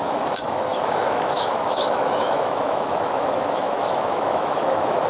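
Steady outdoor background noise with a few short bird chirps. There is a single sharp metallic click about half a second in as the removed spark plug is handled in its plug socket.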